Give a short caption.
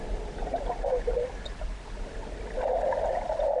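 Muffled underwater gurgling and bubbling picked up by a submerged camera.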